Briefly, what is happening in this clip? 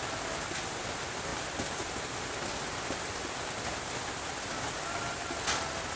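Steady hiss of falling rain, with a couple of faint sharp ticks.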